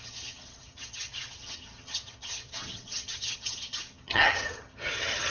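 Palms rubbing over a wet face: a soft, repeated scrubbing that is louder for a moment about four seconds in.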